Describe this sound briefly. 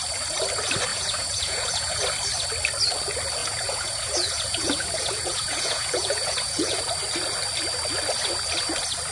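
Stream water running and trickling, with a thin steady high tone over it.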